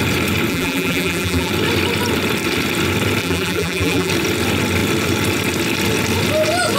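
Steady low hiss of a pot of rice and water cooking on the stove. A brief faint wavering sound about six and a half seconds in.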